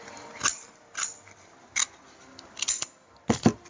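Kitchen scissors snipping through the spiny shell of a steamed king crab leg: a string of about six sharp, crunchy cuts, the loudest near the end.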